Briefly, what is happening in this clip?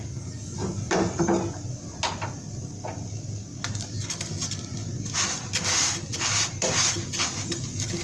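A white plastic spatula scraping, pressing and tapping against a non-stick frying pan while a paratha fries in it: a scatter of short scrapes and clicks, with several sharper knocks spread through.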